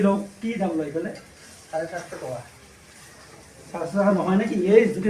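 Food frying and sizzling in a metal pan on a portable gas stove while a spatula stirs it, with men talking over it.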